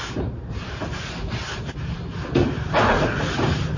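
Velour fake-tan application mitt rubbing over skin in soft repeated strokes, with two louder swipes about two and a half seconds in.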